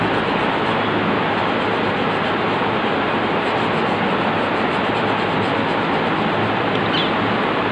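Steady, even hiss of background noise at a constant level, with no rhythm or separate strokes; a brief faint chirp about seven seconds in.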